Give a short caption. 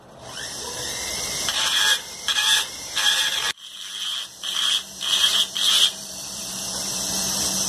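Metal hand-tool work on a bicycle seat-post clamp: scraping and clicking of tools on the clamp and bracket, in several short segments that cut off suddenly.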